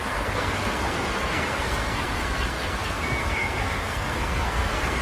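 Small waves washing onto a pebbly beach, a steady rush of surf. A bird chirps a few short times, high-pitched, around the middle.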